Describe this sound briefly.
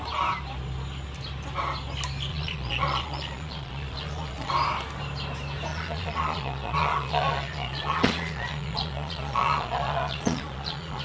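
Chickens clucking again and again, with a few sharp snips of scissors cutting razor clam tails, over a steady low hum.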